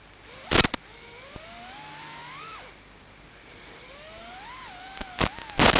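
FPV quadcopter motors and propellers whining, the pitch gliding up as the throttle is pushed and dropping as it is cut, twice. Several short, loud crackling bursts break in, about half a second in and again near the end.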